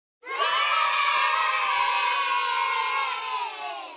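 A crowd of voices shouting and cheering together, starting about half a second in, holding steady, then fading out near the end.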